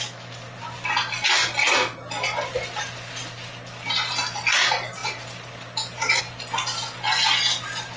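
Sealed foil trading-card packs crinkling and clattering against one another in several short, sharp bursts as they are picked up and stacked. A steady low hum runs underneath.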